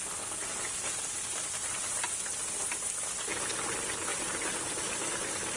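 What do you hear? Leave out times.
Water boiling in a stainless steel pan of whole wheat linguine, a steady hiss.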